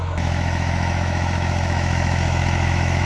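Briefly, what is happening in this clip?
Fiat 480 tractor's three-cylinder diesel engine running steadily under load while its blade pushes soil.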